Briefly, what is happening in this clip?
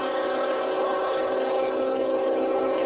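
Air horn of an EMD SW1200 switcher locomotive blowing.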